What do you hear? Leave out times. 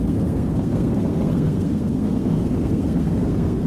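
Steady jet engine and airflow noise heard inside an airliner's cabin while it taxis, low and even with no change in pitch or loudness.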